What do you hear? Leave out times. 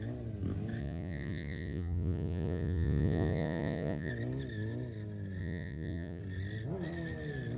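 Kawasaki sport motorcycle doing a burnout: the engine is held high and revved up and down over and over while the spinning rear tyre skids and squeals on the asphalt.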